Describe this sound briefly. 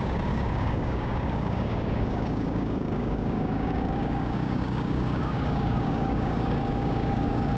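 Go-kart engine heard from the driver's seat, running hard through a lap, its pitch rising and falling with the throttle through the corners and straights.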